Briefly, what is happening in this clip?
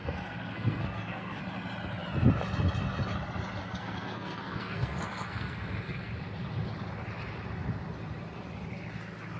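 Farm tractor's diesel engine running steadily while it pulls a sugarcane ratoon manager through the field.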